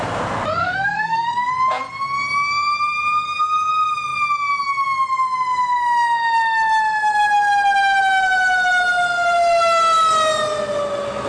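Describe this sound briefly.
Fire truck sirens.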